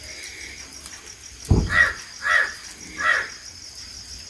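Goat giving three short, harsh bleats in quick succession, just after a low thump, over a steady chirping of crickets.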